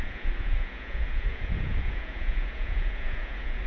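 Steady low background rumble and hiss, with no clear voice.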